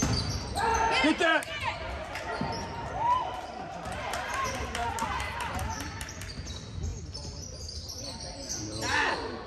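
Basketball game play in an echoing school gym: a basketball bouncing on the hardwood court, mixed with short sharp knocks and indistinct shouts from players and spectators, loudest about half a second in and again near the end.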